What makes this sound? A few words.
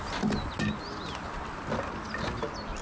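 knock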